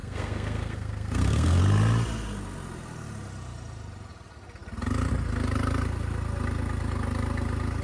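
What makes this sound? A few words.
tractor engine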